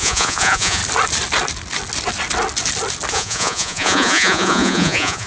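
A husky making a string of short vocal sounds, with a longer call falling in pitch about three and a half seconds in.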